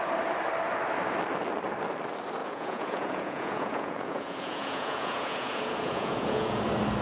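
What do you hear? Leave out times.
Steady highway traffic noise with wind rushing on the microphone.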